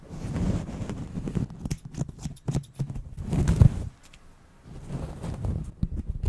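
Haircut sounds made close on a fluffy microphone cover: irregular swells of low rustling and rubbing, each about a second long, broken by quick sharp clicks and snips of a grooming tool working through the fur.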